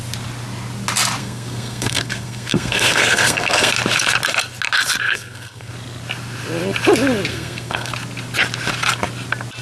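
Crinkling and rustling with several sharp clicks, loudest in the middle. About six and a half seconds in there is a brief cat meow, and a steady low hum runs underneath.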